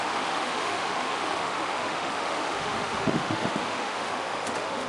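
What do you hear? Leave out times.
Fast floodwater of a creek in spate, swollen by heavy rain, rushing past in a steady loud roar of moving water.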